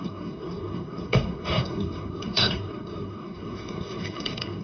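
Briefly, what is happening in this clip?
Dishes and a baking tray being handled: a few sharp knocks and clicks over a steady low hum.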